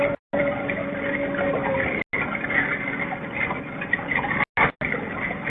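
Light ticking and lapping water around a small fishing boat, over a faint steady hum that fades out about one and a half seconds in. The sound cuts out completely for brief moments several times.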